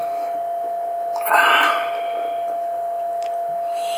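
A man lets out a sharp, breathy exhale after a swallow of beer, with a faint click as the plastic cup is set down near the end. A steady high-pitched tone hums underneath throughout.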